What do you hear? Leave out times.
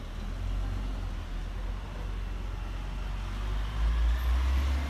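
Heavy tanker truck driving past close by.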